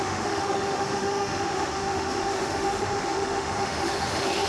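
Turret lathe running with a steady machine hum at two pitches, while a big center drill is fed into the rear of a model diesel engine's crankcase casting to center the bearing housing. A few faint ticks come near the end.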